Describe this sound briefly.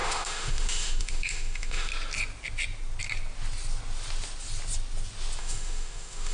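Small irregular metallic clicks and taps of a brass lantern fuel valve being handled and worked by hand, over a faint steady low hum.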